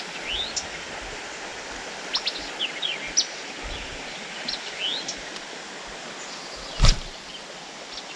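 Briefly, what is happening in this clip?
Steady rush of flowing creek water, with birds giving short chirps on and off throughout.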